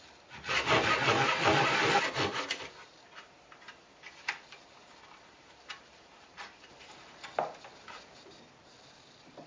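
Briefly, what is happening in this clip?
Japanese-style pull saw cutting a slot in a wooden rail clamped in a bench vise: rapid back-and-forth strokes in five bursts with short pauses between them.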